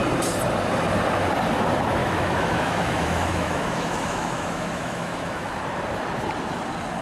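SEPTA Kawasaki light-rail streetcar passing close by and running off down the street, its running noise fading slowly, with road traffic around it. The sound cuts off abruptly near the end.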